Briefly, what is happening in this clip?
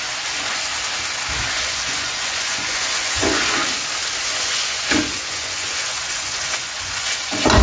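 Noodles and lobster sizzling in a frying pan while a wooden spatula stirs and scrapes through them, knocking against the pan now and then.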